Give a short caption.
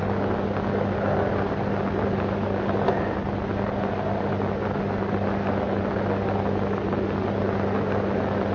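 Steady rushing noise with a low electrical hum from an old live recording's sound system, in a pause between recited verses.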